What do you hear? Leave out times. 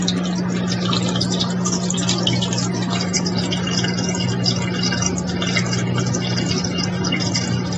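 Water falling and trickling into an aquarium, a steady fine splashing. A steady low hum runs underneath.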